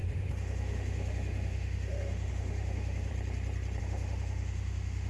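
A vehicle engine idling steadily, low and even, settling into its regular running about half a second in.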